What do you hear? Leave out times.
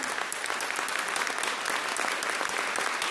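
Audience applauding.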